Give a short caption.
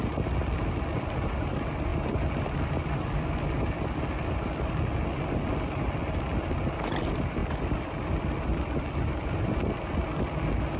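Riding noise from an e-bike: tyres rolling on asphalt and wind on the microphone, with a faint low motor hum that comes and goes.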